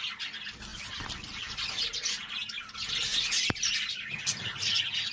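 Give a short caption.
A mixed flock of zebra finches and Java sparrows chirping and calling, many quick high chirps overlapping.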